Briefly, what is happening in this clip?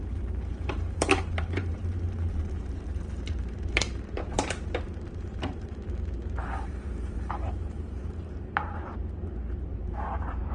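Flour gravy with liver and onions simmering in a frying pan, with scattered sharp pops and knocks over a steady low hum.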